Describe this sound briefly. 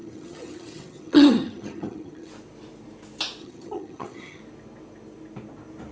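Scattered small clicks and taps.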